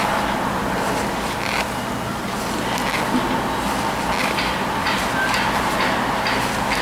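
Metal knitting needles clicking lightly and irregularly as knit stitches are worked, the clicks coming more often in the second half, over a steady background hiss.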